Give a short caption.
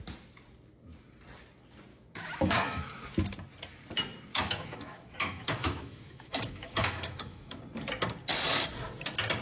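Power drill driving a 16 mm socket on an extension, spinning loosened engine mounting bolts out of a lawn tractor frame in several short runs, with metal clanks and rattles of the socket and tools in between.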